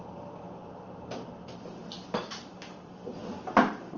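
Light clicks and knocks of small plastic and metal RC crawler chassis parts being handled as the shock-hoop screws come out and the rear shock hoops are worked loose. It is quiet for about the first second, then about six sharp taps follow, the loudest one near the end.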